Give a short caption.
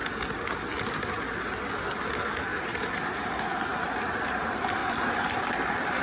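Model train with intermodal cars rolling past on its track: a steady rumble of the motor and wheels.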